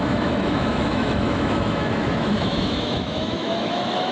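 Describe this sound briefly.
Low-floor articulated electric tram passing close by on street track and running away round a curve: a steady rumble of wheels on rail.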